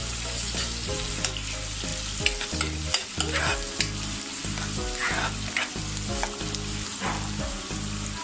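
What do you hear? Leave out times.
Sliced onions and whole spices frying in hot oil in a coated pot, sizzling steadily.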